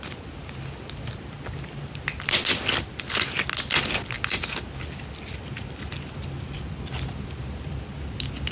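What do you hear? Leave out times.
Hands squeezing, pressing and pulling glossy slime, making irregular sticky crackles and pops.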